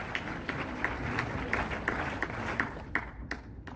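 Audience applauding, thinning to a few scattered claps near the end.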